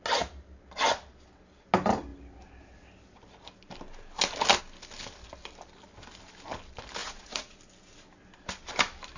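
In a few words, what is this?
shrink wrap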